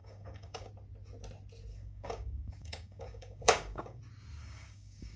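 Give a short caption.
Small clicks and taps from a hand handling the rear deck of a 1/16 scale Tiger I RC tank.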